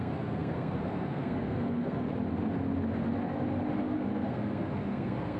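Hot tub circulation pump and jets running: a steady, loud rumble with a churning, rushing sound of water and a faint motor hum underneath.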